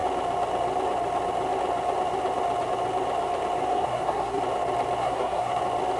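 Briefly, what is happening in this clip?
White 1735 sewing machine running at an even, constant speed, sewing a wide double overlock stitch along a folded hem in knit fabric.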